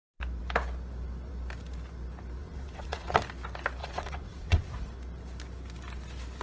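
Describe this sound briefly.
Hands breaking and crumbling dry, chalky clumps: crackling and dry crunching with scattered sharp snaps, over a steady low hum.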